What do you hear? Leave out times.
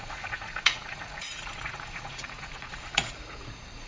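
Pot of chicken soup boiling, with a steady bubbling crackle.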